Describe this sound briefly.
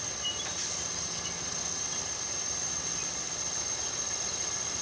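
Heavy diesel earthmoving machinery working: an old crawler bulldozer pushing dirt with excavators running nearby, engines running steadily under load. A thin high whine stays constant over the engines, and a few sharp metal clanks stand out.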